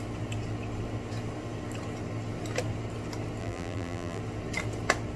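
Light scattered clicks and ticks of a lobster shell being picked over for the last bits of meat, with a few sharper clicks near the end, over a steady low hum.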